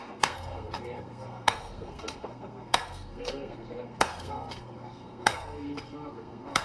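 Sledgehammer striking a handled top tool set on a red-hot steel swage block: six heavy, even blows about one and a quarter seconds apart, driving a depression into the hot steel.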